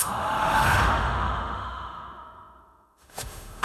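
Silky cloth handled right against a microphone. It starts with a sharp rustle, then a long swishing noise that swells and fades away over about three seconds. A few light clicks follow near the end.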